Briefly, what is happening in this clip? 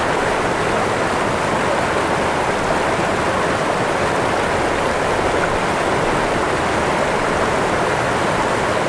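Mountain river rushing and splashing over rocks in small waterfalls, a steady even rush of water.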